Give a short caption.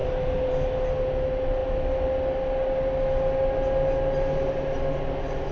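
Seibu 10000 series limited express running, heard from inside the passenger car.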